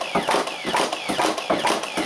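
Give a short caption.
Nerf Stampede, a motorised fully automatic foam-dart blaster, firing continuously through a full 22-dart magazine.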